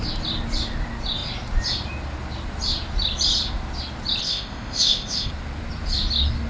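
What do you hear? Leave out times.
Small birds chirping faintly.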